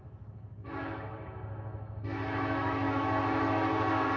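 Diesel freight locomotive's air horn sounding for the grade crossing: a short blast about a second in, then a long, louder blast from just past two seconds that is still going at the end.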